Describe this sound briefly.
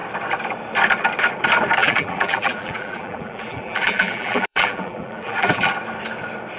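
Irregular clicking and knocking from a sewer inspection camera being pushed along a sewer line on its push cable, over a steady low hum.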